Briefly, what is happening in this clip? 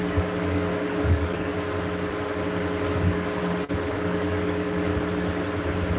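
Electric ceiling fan running, a steady hum with a faint rush of moving air, with a couple of short low thumps.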